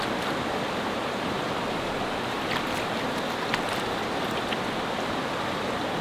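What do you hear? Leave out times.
A shallow, rocky river flowing and rushing as a steady wash of water noise.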